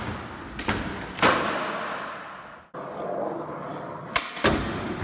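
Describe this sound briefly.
Skateboards on a concrete floor: wheels rolling, with sharp clacks of nollie pops, the board striking and sliding on a wooden box, and landings. The clacks come in three runs of about three each, and each rings on briefly in an echoing hall.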